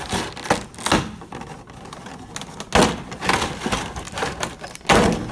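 Clear plastic blister tray and packaging being handled and pulled out of a box: sharp plastic clacks and knocks with crinkling between them. The loudest knocks come about three and five seconds in.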